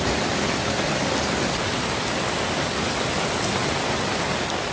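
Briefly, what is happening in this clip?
Heavy rain falling steadily on floodwater, a continuous hiss.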